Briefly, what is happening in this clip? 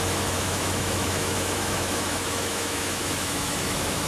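Okamoto ACC-84EX surface grinder running, a steady machine hum while its table travels back and forth under the grinding wheel.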